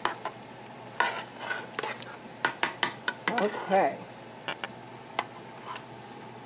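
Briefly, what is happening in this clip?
Metal spoon stirring chopped tomatoes, onions and peppers in a stainless steel pot: wet mixing with irregular sharp clinks and scrapes of the spoon against the pot.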